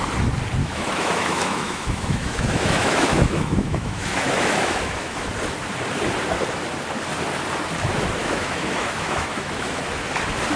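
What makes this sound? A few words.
wind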